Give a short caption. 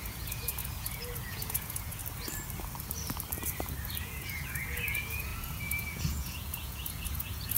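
Small birds twittering on and off in short chirps over a steady low rumble, with occasional soft rustles.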